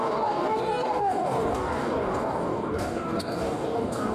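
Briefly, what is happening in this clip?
Fencing-hall ambience: voices echoing around a large hall, over thuds of feet stamping on the piste and sharp clicks.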